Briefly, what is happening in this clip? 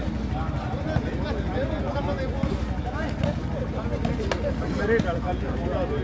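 A volleyball being struck by hand during a rally: sharp slaps.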